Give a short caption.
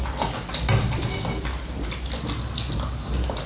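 Instant ramen noodles being slurped off chopsticks and chewed, close to the microphone, with scattered small mouth sounds.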